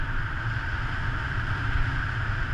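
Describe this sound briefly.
Wind buffeting the microphone of a road bicycle descending at speed: a steady low rumble, with a constant mid-pitched hiss of tyre and road noise above it.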